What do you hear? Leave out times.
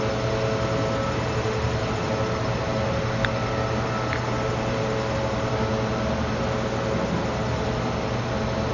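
A steady mechanical hum, with a few short sharp clicks.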